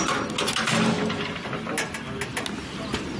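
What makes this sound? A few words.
clicks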